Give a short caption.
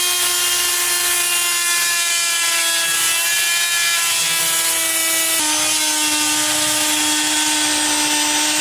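A corded power tool cutting into plywood wall board, with a canister vacuum cleaner drawing off the dust at the cut.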